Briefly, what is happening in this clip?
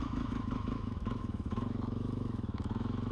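Dirt bike engine running steadily at low revs as it is ridden through deep snow, its individual exhaust pulses plainly heard.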